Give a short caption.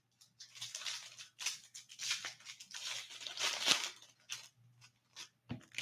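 Foil trading-card pack wrapper crinkling and rustling in bursts as it is handled and the cards are pulled out.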